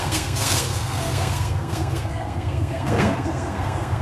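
A steady low hum runs under faint, muffled voices, with a brief rustling noise about half a second in.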